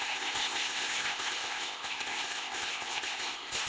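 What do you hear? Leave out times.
Ground firework fountain spraying sparks, a dense steady hiss.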